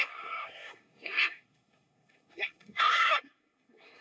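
Boys' voices imitating animal cries: a string of short wailing calls, each rising and falling in pitch, with a longer, loud call near the end.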